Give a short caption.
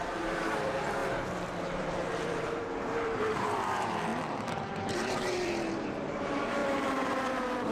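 Time-attack race car engines running on the circuit. Their pitch climbs and falls again and again as the cars accelerate, shift gears and pass, with more than one car heard at once.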